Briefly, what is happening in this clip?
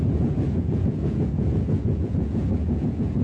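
Loud, continuous street-parade drumming: many drums beaten in a fast, dense rhythm, so loud that the recording is saturated.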